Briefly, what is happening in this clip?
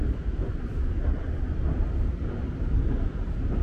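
Steady low rumble of a London Underground station.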